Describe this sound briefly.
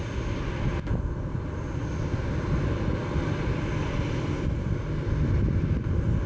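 Airbus A340-300's four CFM56 turbofan engines running.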